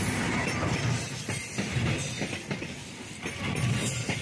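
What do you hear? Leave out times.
Train running past on steel rails behind a CC 206 diesel-electric locomotive.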